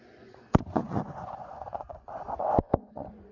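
Handling noise: cloth rustling and rubbing against the microphone, with three sharp knocks, the loudest about half a second in and two close together near the end.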